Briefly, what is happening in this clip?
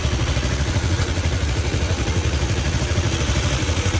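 Kawasaki sport motorcycle's engine idling steadily, with a fast, even pulse.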